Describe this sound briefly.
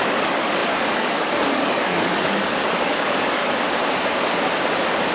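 Steady rush of flowing river water over rocks, one even sound throughout.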